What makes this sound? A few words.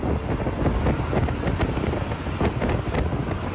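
car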